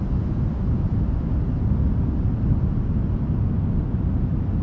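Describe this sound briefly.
Wind buffeting the microphone in a steady low rumble, mixed with ocean surf.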